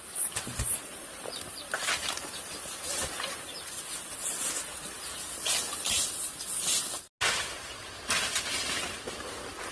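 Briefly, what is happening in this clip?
Leaves and plant stalks rustling and crackling as they are handled, after a quiet start.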